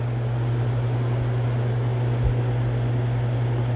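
Steady low hum with an even hiss of background room tone, and one faint soft tap about two and a half seconds in.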